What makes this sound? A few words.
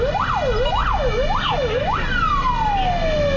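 siren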